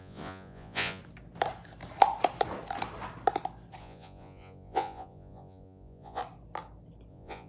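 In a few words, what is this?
slime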